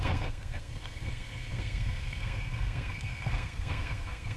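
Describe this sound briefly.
Wind buffeting an action-camera microphone while a spinning reel is cranked in.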